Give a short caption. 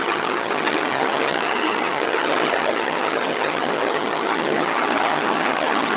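Steady rush of a shallow rocky river with a current, water washing and gurgling over stones without a break.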